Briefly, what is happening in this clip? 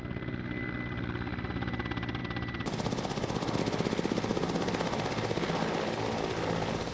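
Mi-8 helicopter's turbine engines and rotor running.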